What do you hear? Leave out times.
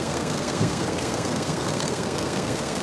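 Steady rush of a stream running over rocks.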